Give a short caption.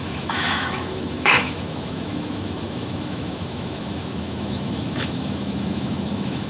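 A cream pie in its tin pressed down onto a person's head.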